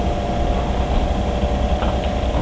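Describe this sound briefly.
A steady mechanical hum: a low drone with a held mid-pitched tone over it, and a few faint taps.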